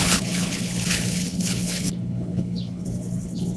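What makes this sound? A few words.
salad tossing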